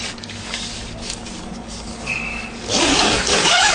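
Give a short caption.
Cooking gear and food containers being handled.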